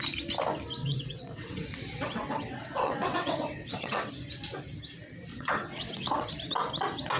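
A brooding hen clucking now and then among her newly hatched chicks, which peep in short calls. The peeping gets busier over the last couple of seconds.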